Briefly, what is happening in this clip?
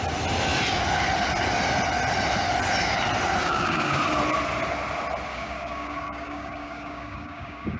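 Amtrak Siemens ACS-64 electric locomotive and its train passing close at speed.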